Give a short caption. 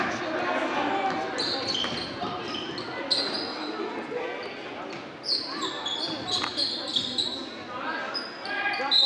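Basketball dribbling and bouncing on a hardwood gym floor, with shouting and voices of players and spectators echoing through the gym. Short high sneaker squeaks come a few times.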